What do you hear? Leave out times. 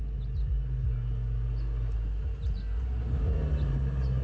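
Ferrari mid-engine V8 sports car running at low speed.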